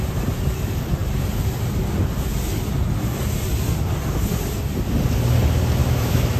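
Motorboat underway: wind buffeting the microphone and water rushing past the hull over the low, steady hum of the boat's outboard engine, which gets louder about five seconds in.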